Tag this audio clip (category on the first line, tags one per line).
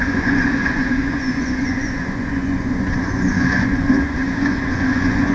Soundscapes > Nature
field-recording
artistic-intervention
soundscape
sound-installation
weather-data
modified-soundscape
raspberry-pi
data-to-sound
natural-soundscape
phenological-recording
Dendrophone
alice-holt-forest
nature